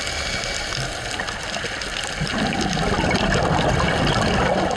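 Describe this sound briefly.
Underwater sound of a scuba diver's regulator.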